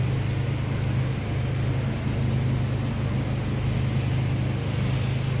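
Steady low machine hum, a constant drone with an even noise over it. Just before the end it cuts out for an instant and comes back a little lower in pitch.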